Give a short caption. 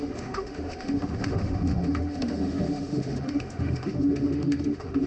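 Underwater noise picked up by a dive camera in its housing.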